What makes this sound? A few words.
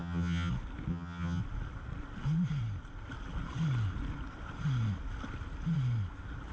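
river rapids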